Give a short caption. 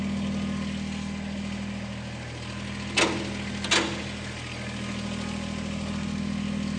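Kubota BX23S compact tractor's three-cylinder diesel idling steadily.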